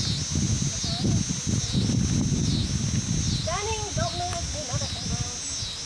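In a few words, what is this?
insects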